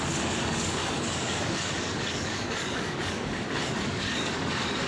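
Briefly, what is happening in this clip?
Double-stack container train's loaded well cars rolling past close by: steady, loud running noise of steel wheels on rail.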